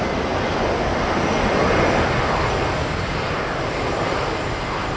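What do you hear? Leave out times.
Jet airliner engines running on the airfield.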